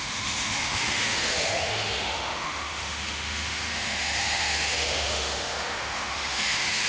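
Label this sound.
wind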